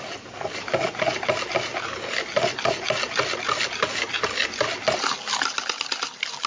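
Wire whisk beating choux-style pancake batter in a bowl, its wires clicking rapidly against the bowl's side. This is boiling water being whisked into kefir batter. The strokes come faster near the end.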